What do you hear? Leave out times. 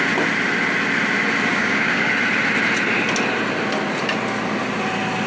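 McConnel tractor-PTO saw bench and foot-operated hydraulic log splitter running steadily, with scattered knocks and cracks of logs being cut and split.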